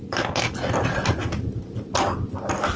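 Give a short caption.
Small 3D-printed PLA plastic pieces handled and set down on a wooden bench.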